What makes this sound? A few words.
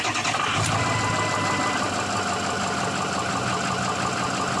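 diesel engine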